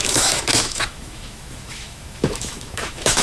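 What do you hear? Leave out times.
Cardboard shipping box being opened by hand: irregular scrapes, crinkles and clicks of flaps and packing.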